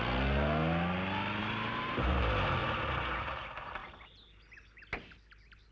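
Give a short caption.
Forward-control jeep van's engine revving as it drives down a dirt track.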